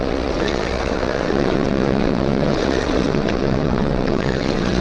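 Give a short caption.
Wind on the microphone and water around a small boat, over the low steady hum of the boat's idling motor.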